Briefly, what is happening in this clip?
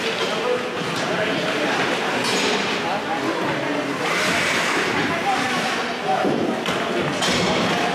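Ice hockey rink ambience in an echoing arena.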